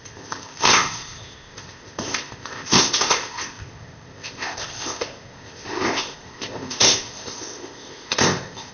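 Cardboard shipping box wrapped in plastic film being torn open by hand: a series of sharp crinkles, rips and flap knocks, loudest about half a second in, around two and a half seconds in, about six and a half seconds in and again near the end.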